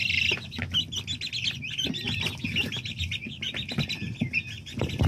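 Three-week-old guinea fowl keets and young chickens peeping, many quick high chirps overlapping, with scattered light taps and a low thump about four and a half seconds in.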